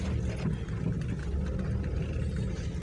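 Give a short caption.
Car's engine and tyres heard from inside the cabin while it drives, a steady low rumble.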